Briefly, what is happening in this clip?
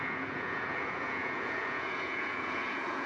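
Twin-engine jet airliner passing low overhead, loud engine noise with pitch lines sliding downward as it goes by.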